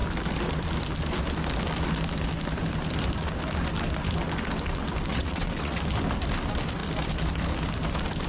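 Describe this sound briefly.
Steady hum of the fishing boat's engine under a constant rush of water from the hull's sprayers and splashing at the sides.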